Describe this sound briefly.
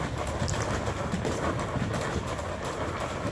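Hoofbeats of a ridden horse trotting on the sand footing of an indoor arena: a continuing run of short, dull strikes.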